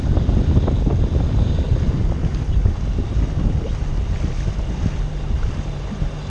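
Wind buffeting the microphone, with water lapping and splashing against an inflatable dinghy's hull, a steady rough rumble with irregular crackles.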